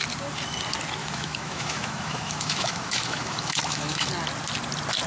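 Child's rubber rain boots stepping through shallow puddle water, a few faint sloshing splashes that come more often in the second half.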